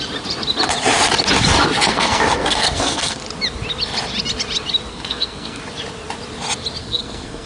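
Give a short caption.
Rough collie panting.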